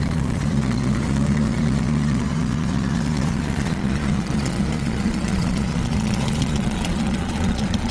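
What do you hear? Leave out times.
The 18-litre Ford GAA V8 engine of an M7B1 Priest self-propelled howitzer running steadily as the tracked vehicle drives past at low speed, its pitch shifting a little now and then, with the steel tracks clattering.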